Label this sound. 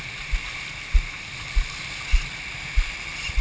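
footsteps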